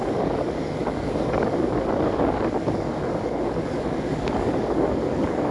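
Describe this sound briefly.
Steady wind rush over the microphone of a motorcycle cruising at about 40 km/h, with road and engine noise underneath.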